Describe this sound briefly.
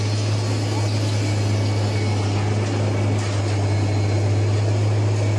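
Track-laying machine running with a steady low drone.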